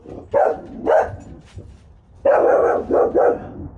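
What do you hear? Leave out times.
A dog barking in quick bouts of several sharp barks each, with short pauses between the bouts, during bite-sleeve play. A lower scuffling rumble comes before the first bout.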